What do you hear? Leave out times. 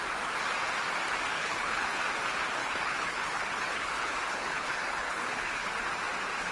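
Large audience applauding.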